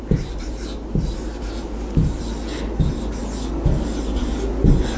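Marker pen writing on a whiteboard: faint strokes with a soft tap about once a second as the letters are formed.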